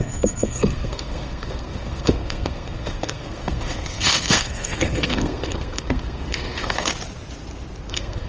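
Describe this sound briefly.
Gloved hands digging and pulling at dry pine needles, leaf litter and crumbly bark around a reishi fungus.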